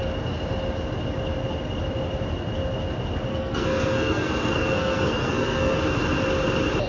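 Diesel locomotive engines running with a steady low rumble. About three and a half seconds in, the sound changes abruptly to a louder, fuller diesel engine close by, which drops back again just before the end.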